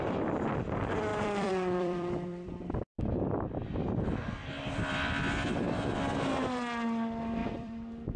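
Rally cars racing past at speed on a tarmac stage, engines at high revs. Twice the engine note falls as a car goes by, and each pass is cut off abruptly.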